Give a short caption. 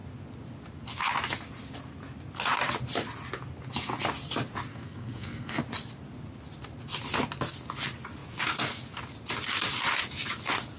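Paper pages of a handmade junk journal being turned and handled.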